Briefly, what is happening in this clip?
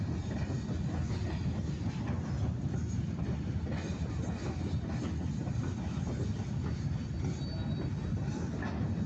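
Freight train's hopper wagons rolling past close by.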